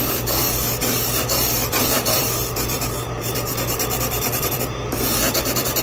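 Blue colored pencil rubbing across blue construction paper in quick, repeated strokes: a faint, scratchy shading sound.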